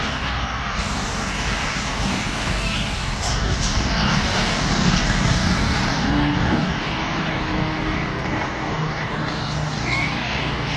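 Isuzu Forward tractor truck's diesel engine running as it pulls a flatbed trailer away and drives past, the low engine note steady and easing slightly as the truck moves off.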